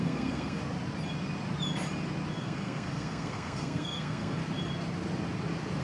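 Battered mushrooms deep-frying in a wok of hot oil over a gas burner: a steady sizzle over a low burner rumble, with road traffic mixed in.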